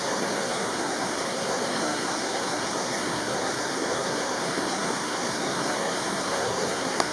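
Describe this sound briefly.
A mountain stream rushing steadily: an even, unbroken sound of flowing water.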